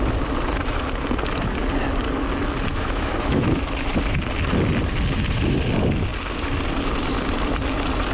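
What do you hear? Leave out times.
Wind buffeting the microphone and mountain bike tyres rolling over a dirt and gravel road while riding downhill. It is a steady noise with a constant low hum running through it.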